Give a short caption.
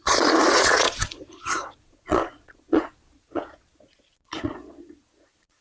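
Peeled sugarcane being chewed close to the microphone: a string of short, wet crunching and sucking sounds.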